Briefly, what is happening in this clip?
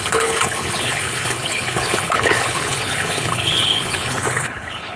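Hot oil bubbling and sizzling around potato parathas deep-frying in a wok, with sharp clicks as a metal slotted spoon knocks against the pan and turns them.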